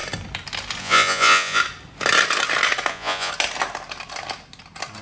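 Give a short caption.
Apple snails tipped from a plastic basket into an aluminium pot, their shells clattering and clinking against the metal in several rattling runs, with knocks of the basket against the pot.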